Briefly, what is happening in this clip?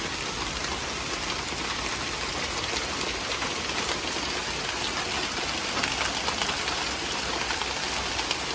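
Steady rain falling and pattering on the yard and patio surfaces, an even hiss.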